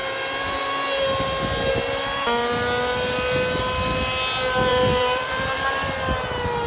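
Electric hand planer running with a steady high whine as it shaves the edge of an old wooden door, trimming it so the door opens and closes smoothly. The pitch sags near the end.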